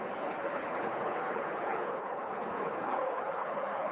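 Lockheed Martin F-22A Raptor's twin Pratt & Whitney F119 turbofans running as the jet taxis: a steady, even jet engine noise.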